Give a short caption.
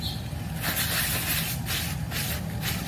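Cloth rag rubbing beeswax polish into a wooden board, a soft scuffing hiss in repeated strokes with brief pauses, over a steady low hum.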